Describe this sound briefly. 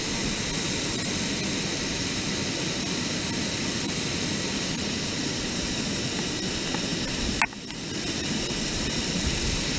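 Steady rushing of a waterfall spilling over a rock ledge into a pit.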